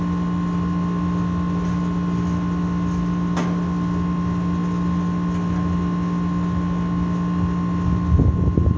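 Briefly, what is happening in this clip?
Steady electric machine hum made of several fixed tones.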